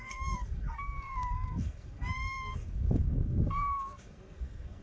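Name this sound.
cat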